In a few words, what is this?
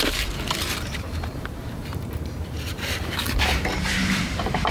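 plastic wrap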